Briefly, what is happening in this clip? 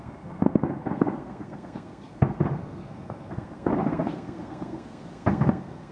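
Aerial fireworks shells bursting during a display.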